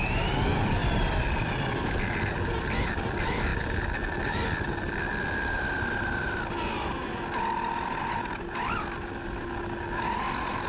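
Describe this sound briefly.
1/8-scale RC truggy's electric motor and drivetrain whining, the pitch rising and falling over and over with the throttle, over a steady rumble of the tyres on tarmac.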